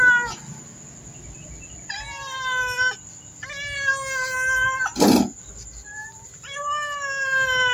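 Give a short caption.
Black house cats meowing over and over to be fed: about a dozen separate meows, several long and drawn out with a falling end.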